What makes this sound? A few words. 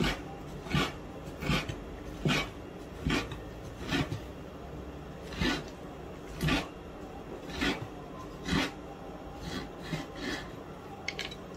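cleaver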